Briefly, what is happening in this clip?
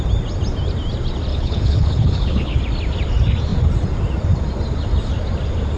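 Several birds chirping and trilling in quick, irregular phrases over a low, gusty rumble of wind on the microphone that swells a few times.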